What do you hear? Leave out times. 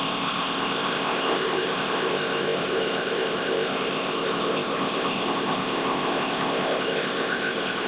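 Tricopter's three electric motors and propellers whining steadily, heard from a camera mounted on the craft, the pitch sagging and rising again several times as the throttle changes.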